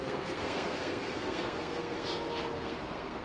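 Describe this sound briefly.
Boeing 747-8 freighter's four GEnx-2B turbofan engines on landing approach, a loud steady jet noise with a whine that falls slowly in pitch.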